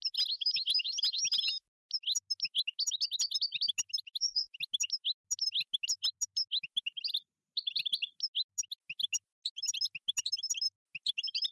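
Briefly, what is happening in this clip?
European goldfinch singing.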